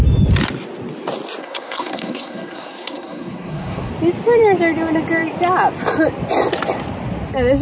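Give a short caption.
Long-handled loppers cutting through woody hydrangea stems.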